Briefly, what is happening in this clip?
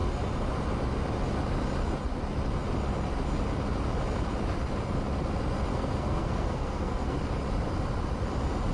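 BMW R1250 GS Adventure's boxer twin running steadily in fifth gear at highway speed under a steady rush of wind, the bike gently gaining speed from about 96 to 111 km/h.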